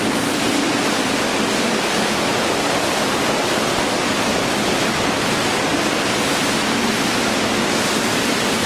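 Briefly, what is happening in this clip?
Hurricane-force wind rushing through trees and palms, a loud steady rushing noise.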